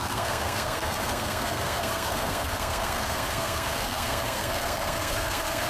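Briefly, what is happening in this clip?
Water from a fountain splashing steadily into its basin.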